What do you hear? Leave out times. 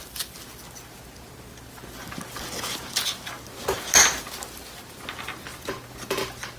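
Small parts of a plastic ATV shift-lever housing handled by hand on a foam packing sheet: scattered sharp clicks and taps of screws, washers and plastic, with a few stretches of soft rustling and crinkling.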